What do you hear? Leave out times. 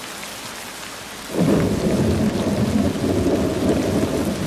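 Steady rain hiss.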